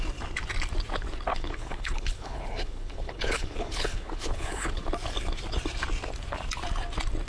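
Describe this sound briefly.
Close-miked eating: steady chewing and biting with many wet mouth clicks and small crunches.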